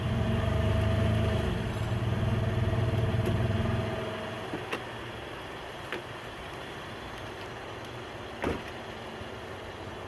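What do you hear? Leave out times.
Tow vehicle's engine running as it slowly pulls the trailer forward so the wheel rides up onto the jack.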